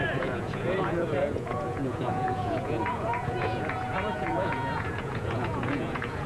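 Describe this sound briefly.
Indistinct voices of several spectators and players calling out at once over an outdoor soccer match, none of them clear words. A steady low background noise runs underneath.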